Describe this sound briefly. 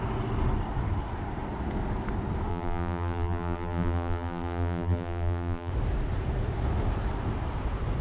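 Wind rumbling on an action camera's microphone during a bike ride, with a motor vehicle passing.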